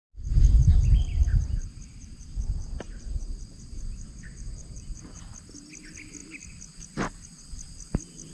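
Insects chirring steadily in a high pitch with a regular pulse, under low rustling footsteps of someone walking over rough ground. A few sharp clicks stand out, and the sound cuts out for a moment just after the start.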